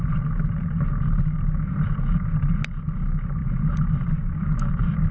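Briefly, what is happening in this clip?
Steady rumble and rush of a mountain bike rolling along a dirt trail, picked up by a camera mounted on the bike: wind over the microphone mixed with tyre and frame vibration, with scattered small clicks and rattles.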